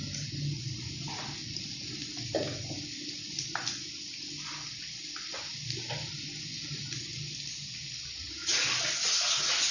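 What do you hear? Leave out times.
Battered chicken drumsticks deep-frying in hot oil, a steady sizzle with fine crackling.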